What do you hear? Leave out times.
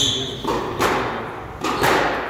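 A squash rally.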